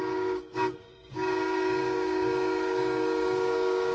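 Steam whistle of a narrow gauge K-28 class steam locomotive blowing a chord of several notes: one long blast that breaks off about half a second in, a brief toot, then another long blast held to the end.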